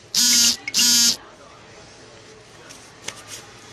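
An electric buzzer sounding twice: two loud, identical buzzes, each under half a second, about half a second apart, followed by a few faint clicks.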